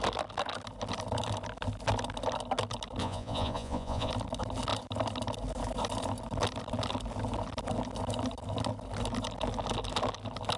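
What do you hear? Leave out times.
Mountain bike riding over rough ground: tyres rolling and the bike and its mounted camera rattling with a dense run of irregular knocks and jolts.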